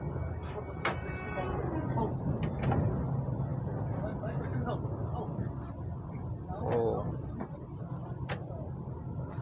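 Steady low rumble of the moving Vande Bharat Express heard inside the coach, with a few sharp plastic clicks and knocks as a fold-out tray table is pulled from a seat armrest and swung open.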